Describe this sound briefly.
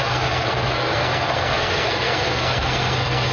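Turboprop airliner taking off, its engines at takeoff power with a steady propeller drone.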